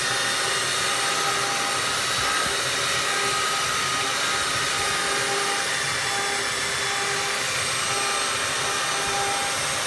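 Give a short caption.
Handheld electric belt sander running steadily, its motor giving a constant whine, as the belt sands across a wooden slab tabletop.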